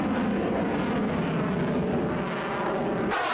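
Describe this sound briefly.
Jet noise from a Lockheed Martin F-22 Raptor's two engines in afterburner during low airshow passes.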